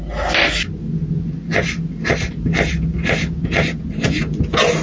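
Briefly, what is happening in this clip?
Kitchen knife slicing radishes into half-rings on a wooden cutting board, each stroke a short tap of the blade through the radish onto the board.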